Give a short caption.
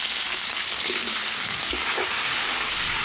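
Hot oil sizzling and crackling in a large metal wok as lemongrass and fish pieces fry, stirred with a wooden spatula.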